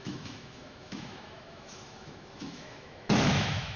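Bare feet stepping on a matted dojo floor with light thuds, then about three seconds in a loud thud as a body hits the mat in an aikido breakfall, dying away over most of a second.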